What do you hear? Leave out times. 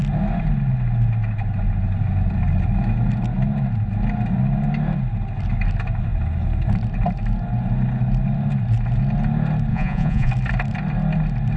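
Rally car engine heard from inside the cabin, revving hard and dropping back again and again through the gears on a gravel-and-tarmac stage, with scattered sharp ticks of gravel striking the car.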